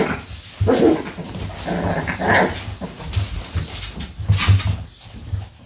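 Young puppies whimpering and squeaking in short bursts, the loudest in the first three seconds.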